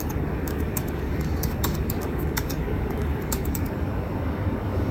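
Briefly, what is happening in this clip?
Typing on a laptop keyboard.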